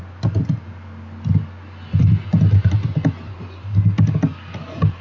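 Typing on a computer keyboard: several quick bursts of keystrokes with short pauses between them.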